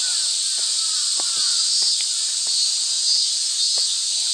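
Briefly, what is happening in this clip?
A dense, steady, high-pitched chorus of cicadas.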